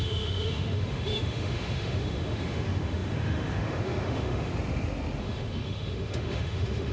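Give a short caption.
Road traffic heard while riding a motorcycle: a steady low rumble of wind and engine.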